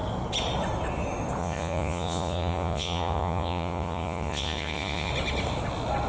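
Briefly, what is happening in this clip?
American robin calling with its beak full of damselflies.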